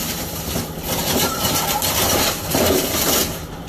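A person drinking cold water, gulping and swallowing with a louder swallow about three seconds in.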